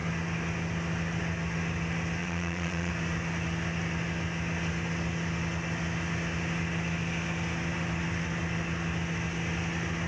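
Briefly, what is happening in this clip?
Car ferry's engines running steadily under way, a constant low hum with an even rushing noise of wind and water over it.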